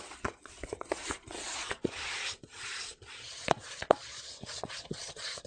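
Slotted stainless steel spoon pressing into and scooping through kinetic sand: grainy crunching and scraping, dotted with many sharp crackles as the packed sand breaks up.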